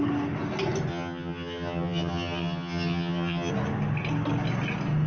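Cooked chana dal and its cooking water pouring from a pressure cooker into a steel mesh strainer, the water trickling and dripping through the mesh, with a light knock near the start and small clicks throughout.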